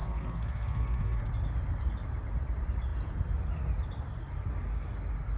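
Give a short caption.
Crickets or similar insects calling: a continuous high-pitched trill.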